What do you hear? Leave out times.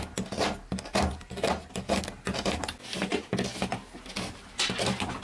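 Chef's knife chopping chocolate bars on a rubber cutting mat.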